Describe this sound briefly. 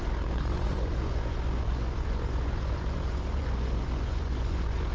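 Piper Pawnee tow plane's piston engine and propeller running steadily while taxiing after landing.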